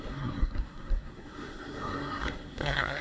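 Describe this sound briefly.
Onboard sound of a pit bike's single-cylinder four-stroke engine under race throttle.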